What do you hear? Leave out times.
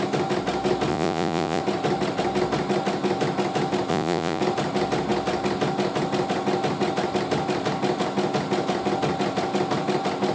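CNY E900 computerised embroidery machine stitching out a design: a fast, even needle clatter that runs without a break.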